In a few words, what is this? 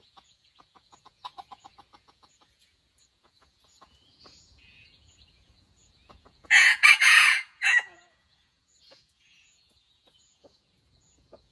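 rooster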